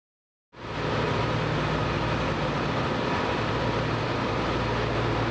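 Steady low hum and rumble of shinkansen cars being towed slowly along a station track by a rail towing vehicle, starting just under a second in.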